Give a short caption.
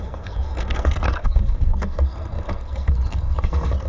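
Eurasian siskins pecking at seed and hopping on a wooden bird table: irregular taps and clicks, over a steady low rumble.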